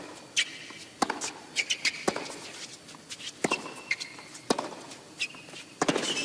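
Tennis ball being struck back and forth in a baseline rally on a hard court, with racquet hits about a second apart. Sharp squeaks of tennis shoes on the court come between the hits as the players change direction.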